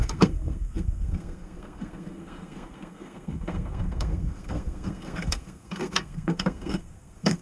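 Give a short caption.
Irregular metal clicks and knocks from hand work on machinery, coming in scattered clusters over a low rumble.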